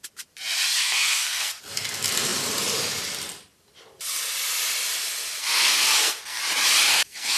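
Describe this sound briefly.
A hand rubbing and swiping dust and debris off the white plastic case of an iMac G5.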